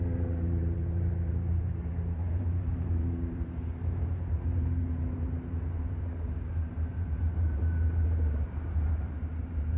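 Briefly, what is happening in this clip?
Adelaide Metro 4000-class electric multiple unit approaching and pulling into the station: a steady low rumble.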